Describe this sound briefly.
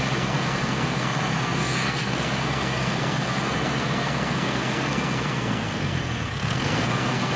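Cat D5K2 XL dozer's Tier 4 Final diesel engine running.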